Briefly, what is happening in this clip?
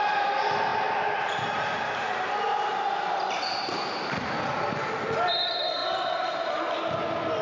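Basketball bouncing and dribbling on a hardwood gym floor during a game, under indistinct players' voices, all echoing in a large hall.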